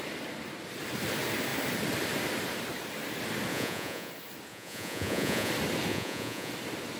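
Surf washing on a sandy beach, a steady rush that swells and eases about every two seconds, with some wind on the microphone.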